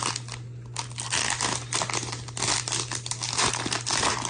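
The wrapper of a Topps Chrome Bundesliga card pack being torn open and crinkled by hand, a dense run of crackling that gets busier about a second in.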